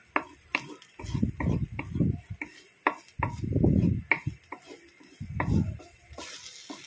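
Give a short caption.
Wooden spatula stirring and scraping sardines and egg around a metal wok over a gas flame: repeated scraping strokes and sharp clacks of wood on metal, with a light sizzle underneath.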